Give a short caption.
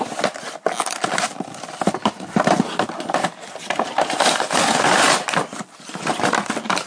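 Toy packaging being opened by hand: plastic wrappers crinkling and tearing, dense and irregular, with a few brief pauses.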